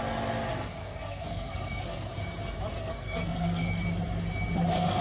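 Fruit-grinding piston press machine running with a steady mechanical whine; it eases about half a second in and grows louder near the end.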